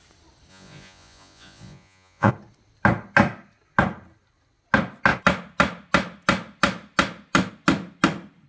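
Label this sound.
hammer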